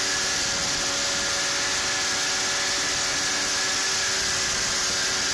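1991 Polaris RXL 650 triple, a three-cylinder two-stroke snowmobile engine, running loud under way at a steady pitch as the sled cruises along a trail.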